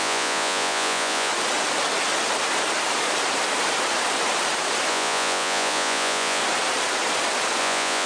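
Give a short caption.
Rocky mountain creek rushing over boulders in whitewater rapids, a steady, unbroken wash of water noise.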